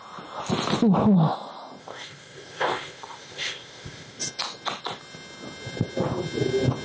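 A short vocal sound about half a second in, then the rustle of a padded duvet being gathered and moved, with scattered light knocks and clicks.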